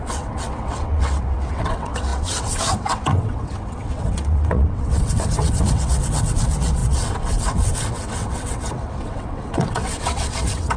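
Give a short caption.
Gloved hand scrubbing the wet, rusty blade of a hand-forged brush axe (bill hook), rubbing off the rust loosened by electrolysis. The scrubbing comes in bouts of scratchy strokes, with a few sharp knocks.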